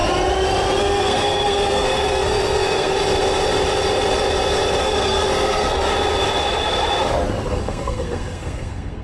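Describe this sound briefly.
Perkins diesel engine of a 1250 kVA generator set being started from its control panel.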